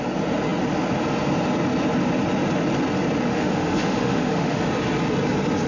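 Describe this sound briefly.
Steady rushing roar of a restaurant gas burner flame under a steel wok, coming on suddenly, with a few light knocks as radish pieces go into the pan.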